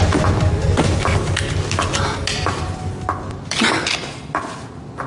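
High-heeled footsteps clicking on a hard floor, a sharp click every third of a second or so, growing sparser, over a low hum that fades out about halfway through.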